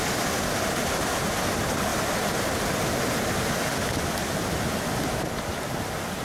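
Sea surf washing and breaking against a rocky shore, a steady rushing of water that eases a little near the end.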